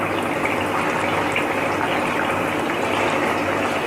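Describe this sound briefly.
Chicken and potato gravy simmering in a pan: a steady bubbling hiss with faint scattered pops, over a faint steady hum.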